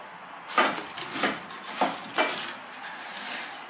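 A kitten's claws rasp on the woven cane back of a chair as it climbs up it: about half a dozen short, uneven scratchy scrapes.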